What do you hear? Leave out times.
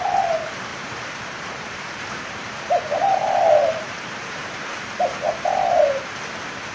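Spotted dove cooing.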